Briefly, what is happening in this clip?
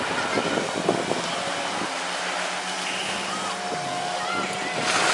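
Motorboat engine running steadily while towing a banana boat, over the wash of waves.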